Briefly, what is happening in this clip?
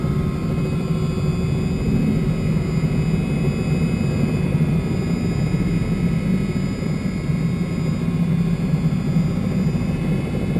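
Helicopter engine and rotor running at a steady pitch during lift-off and climb-out, heard from inside the cabin.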